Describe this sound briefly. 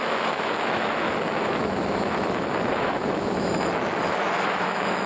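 Motors and propellers of a small FPV aircraft heard from its onboard camera, a steady buzzing drone whose pitch rises and falls a little with the throttle, mixed with wind rushing over the microphone.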